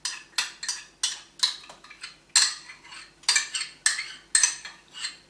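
A spoon clinking and scraping inside a small cup as the last of the cuajada is scooped out into a saucepan: a quick, even run of clinks, about three a second.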